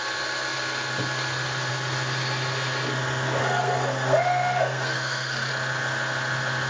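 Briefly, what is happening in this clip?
Home-made servo-driven CNC lathe cutting an aluminium ball: a steady machine whine of the spindle and drives.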